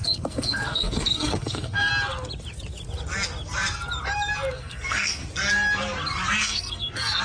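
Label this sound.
duck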